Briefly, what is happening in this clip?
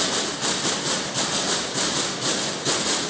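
Trumpf TruPunch CNC punching machine punching slots and holes in a copper sheet: a rapid, unbroken series of sharp punch strokes.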